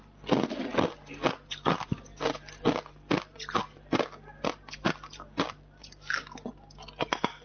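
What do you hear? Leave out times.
A person biting and chewing hard clear ice chunks close to a clip-on microphone: sharp, loud crunches and cracks coming in quick, irregular runs.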